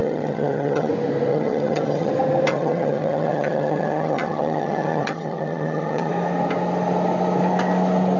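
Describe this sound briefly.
Running sound of a JR Yamanote Line E231-500 series electric train: the traction motors' VVVF inverter whine rises in pitch as the train picks up speed.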